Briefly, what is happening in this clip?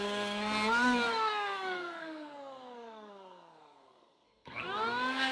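Handheld electric power planer, its blades ground to a curve for backing out planks, making test passes on a wooden block. It runs with a steady whine, is switched off and spins down with falling pitch.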